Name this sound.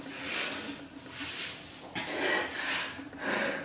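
breathing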